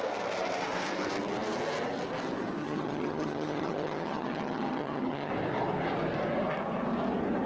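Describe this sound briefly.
Jet noise from an F/A-18 Hornet's twin engines in a flyover.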